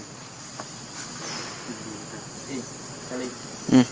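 Steady, high-pitched chorus of insects. A short, loud, rapidly pulsed sound comes about four seconds in.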